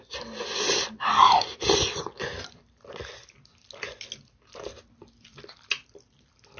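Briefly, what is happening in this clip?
A metal fork mixing sticky, sauce-coated rice and webfoot octopus on a plate: wet squelching and stirring, with small clicks of the fork against the plate.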